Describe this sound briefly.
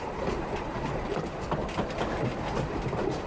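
Narrow-gauge steam locomotive Spreewald running along the track over a steady rumble, its wheels clicking and knocking irregularly over rail joints and switches.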